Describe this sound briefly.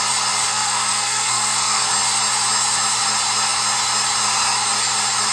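Handheld electric heat gun blowing hot air steadily, a constant rush of air over a low steady hum, drying a fresh coat of craft paint on a wooden tag.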